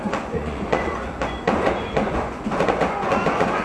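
Passenger tram running, heard from inside the car: a steady low rumble with irregular clicks and knocks scattered through it.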